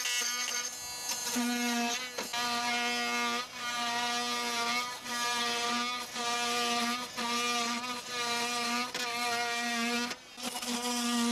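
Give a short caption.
Rockwell Sonicrafter oscillating multi-tool, fitted with a coarse rough-cutting blade, cutting through plywood. It gives a steady buzzing tone that breaks off and resumes in short runs as the blade is pushed through.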